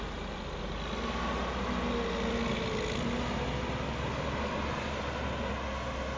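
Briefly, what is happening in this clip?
Leitner LH500 snowcat's MAN D2866 six-cylinder diesel running under load as the tracked machine pushes and spreads chopped maize silage. There is a deep steady rumble, and the engine pitch rises and falls as the load changes.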